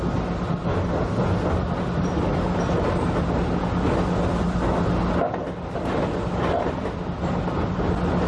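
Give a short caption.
Tobu Skytree Line electric commuter train running on elevated track, heard from the driver's cab: a steady low hum under continuous running noise, with irregular clicks from the wheels over rail joints and points.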